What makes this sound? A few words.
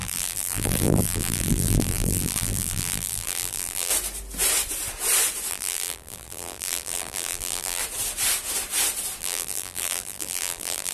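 scrubbing brush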